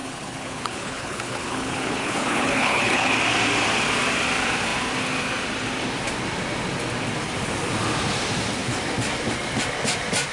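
Metro-North M2 electric multiple unit pulling out and gathering speed, its electric drive whining over the running noise. From about eight and a half seconds in, its wheels click rhythmically over rail joints, about four clicks a second.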